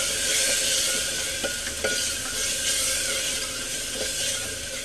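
Onion and spice masala sizzling in an open aluminium pressure cooker as a spoon stirs it, with a few light scrapes of the spoon against the pot. The paste is frying with a little water added to keep the spices from burning.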